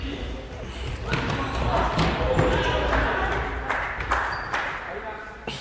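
Futsal ball being kicked and bouncing on a wooden sports-hall floor, with a few sharp knocks, while players on court shout to each other between about one and five seconds in.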